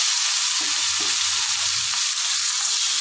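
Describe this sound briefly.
Rohu fish steaks frying in hot mustard oil in a kadai, the oil sizzling with a steady hiss.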